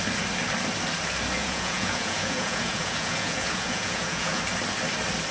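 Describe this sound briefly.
Bathtub filling from its faucet: a steady, unbroken rush of water pouring into shallow bathwater.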